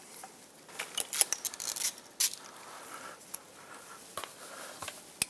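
Wires and plastic wiring-harness plug connectors being handled and pushed together on an outboard engine: soft rustling with several light, sharp clicks scattered through.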